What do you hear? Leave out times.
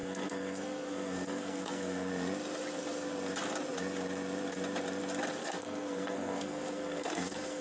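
JCB backhoe loader's diesel engine running at a steady pitch while the backhoe arm works, with scattered sharp knocks and cracks from the bucket striking earth and brush.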